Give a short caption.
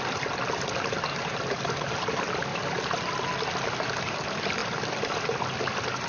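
Water trickling and running steadily in a small ditch between rice fields.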